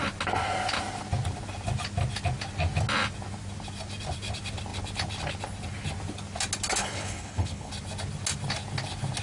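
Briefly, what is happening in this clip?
Cotton bud wetted with isopropyl alcohol scrubbing leaked capacitor electrolyte off a circuit board: irregular scratchy rubbing strokes, in several louder spells, over a faint steady hum.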